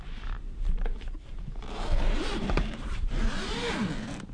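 The zipper on a HoloLens 2 fabric clamshell carrying case being pulled open around its edge. It is a rasping run of zipper teeth that is patchy at first and becomes steady and louder about two seconds in.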